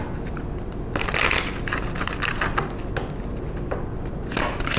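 A deck of tarot cards being shuffled by hand: bursts of quick card flicks about a second in and again near the end, with scattered single card snaps between.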